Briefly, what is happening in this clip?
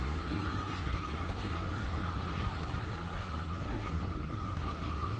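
Yamaha MT-15's 155 cc single-cylinder engine running at steady highway speed under heavy wind rush on the microphone.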